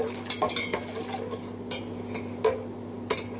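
Metal slotted spoon stirring cardamom and sliced almonds frying in ghee in a steel pot, the spoon clinking and scraping against the pot about once a second over a light sizzle. A steady low hum runs underneath.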